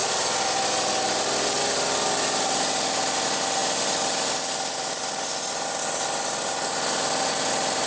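A shop machine's motor running steadily: a hum of several even tones with a hiss of air over it.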